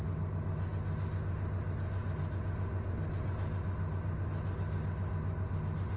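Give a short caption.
Diesel engine of an SNCF X3800 'Picasso' railcar running steadily, heard from inside the driver's cab.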